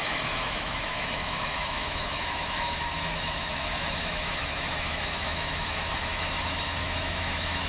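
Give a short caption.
Sawmill band saw running steadily with a hiss and a faint whine.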